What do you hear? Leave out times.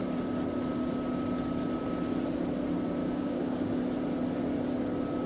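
Steady machine hum with an even hiss and a faint high whine from an H160 oxy-hydrogen (HHO) gas generator running while its torch flame heats a brass fitting for soldering.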